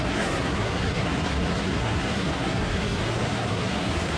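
Steady, even rush of fast-flowing water.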